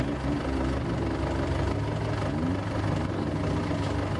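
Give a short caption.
Vintage sports car's engine running for a static noise test.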